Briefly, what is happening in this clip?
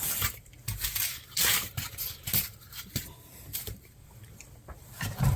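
Handling noise on a workbench: small component trays holding transistors are picked up and moved, and a wooden cigar box and its lid are shifted on a cutting mat. It comes as an irregular series of knocks, clacks and scrapes.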